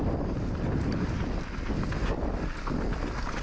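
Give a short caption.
Wind rushing over the camera microphone as a mountain bike rolls down a rough trail.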